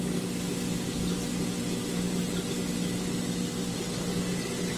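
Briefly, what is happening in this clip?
Steady hum of aquarium pumps with water circulating: a low, even drone under a constant watery hiss.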